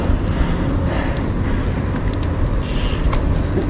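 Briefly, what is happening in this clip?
Wind buffeting the microphone of a handlebar camera on a moving bicycle, a steady low rumble mixed with tyre noise on the road and faint rattles.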